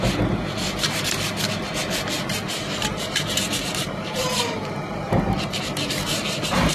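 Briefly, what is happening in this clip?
Wooden craft stick stirring and scraping wet, glittery glue slime around a bowl: a continuous rubbing scrape with a few sharp ticks.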